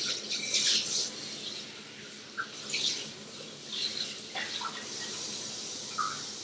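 Water running from a tap into a sink, strongest at first and easing off about a second in, with a few faint clinks and knocks afterwards.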